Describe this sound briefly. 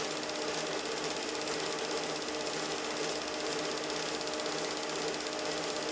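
Home-movie film projector running: a steady mechanical whir and clatter with a constant hum that does not change.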